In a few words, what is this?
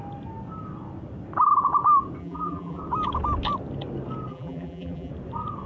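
zebra dove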